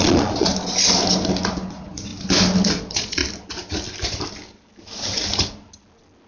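Cardboard shipping box being handled and cut open with scissors: irregular scraping and rustling of cardboard and packing tape, with one sharp knock a little under two and a half seconds in.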